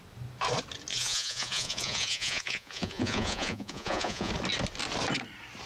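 Rustling and irregular jingling clicks of handling in the driver's seat, like keys jangling near the ignition, starting about half a second in and running on densely.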